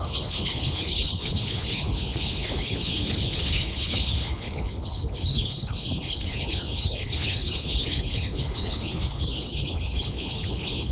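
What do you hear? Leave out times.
Wild birds singing, a steady background chorus of chirps.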